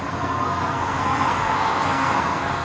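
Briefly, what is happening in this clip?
Car driving on a highway: steady engine and tyre road noise with a low hum, and four swelling rushes of noise as traffic goes by.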